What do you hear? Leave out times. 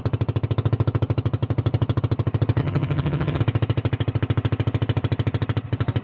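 Small motorboat's engine running steadily under way, a fast, even chugging with no change in speed.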